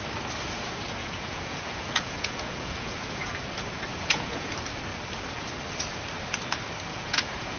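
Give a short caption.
Kitchen scissors snipping through a raw lobster's shell and the shell cracking as it is pulled apart by hand, heard as scattered sharp clicks and clanks on a steel tray over a steady hiss of background noise.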